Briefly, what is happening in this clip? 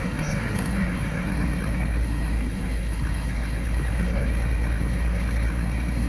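Heavy diesel machinery engine running steadily, a low hum whose pitch wavers slightly.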